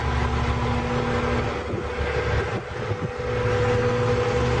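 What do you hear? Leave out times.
Caterpillar 3126 inline-six diesel engine of a Peterbilt 330 refuse truck running steadily at idle. One sharp click sounds late on.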